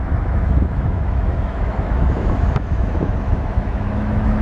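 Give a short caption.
Rushing noise of riding in a moving vehicle, with wind buffeting the microphone.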